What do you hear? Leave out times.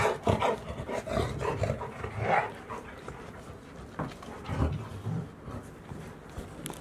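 Golden retriever puppies yapping and scuffling as they mob an adult golden retriever.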